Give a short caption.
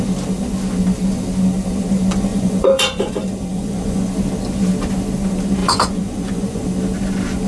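Light clicks, knocks and clatter of items being handled beside a burning wood stove.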